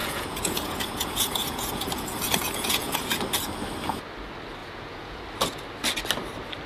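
Wire whisk beating soup in a metal pot, its wires clicking rapidly against the pot's side over a steady hiss. After a cut, the hiss drops and a few separate metal clinks follow.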